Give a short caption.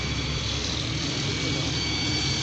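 Steady mechanical drone and hiss with several faint, high-pitched whining tones held throughout.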